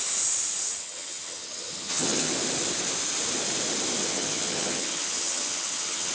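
Vacuum fluid extractor drawing old diesel, with water and sediment from the bottom, out of the fuel filter housing through its hose: a faint steady hiss that grows fuller about two seconds in.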